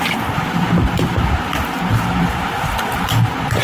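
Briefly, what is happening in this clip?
A spoon stirring thick, wet gram-flour (besan) batter in a plastic bowl: squelching with irregular light clicks as the spoon scrapes and knocks the bowl.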